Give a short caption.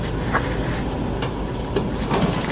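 Gloved hands working wires of an old combine's wiring harness loose: faint scattered clicks and rustles of wires and connectors, over a steady low hum.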